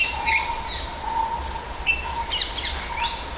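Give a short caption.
Tropical seasonal forest ambience in a stand of bamboo.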